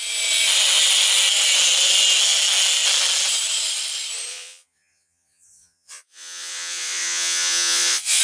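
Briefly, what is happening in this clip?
Angle grinder with a thin cut-off disc cutting through steel bar in a vise, in three bursts with short breaks.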